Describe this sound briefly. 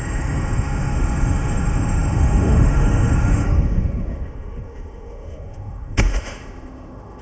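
Electric motor and pusher propeller of a small foam FPV plane, heard through its onboard camera, whining at a steady high pitch.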